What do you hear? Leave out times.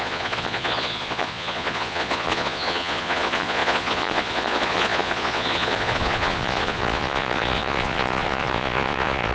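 Steady rain falling, the drops pattering on hard surfaces.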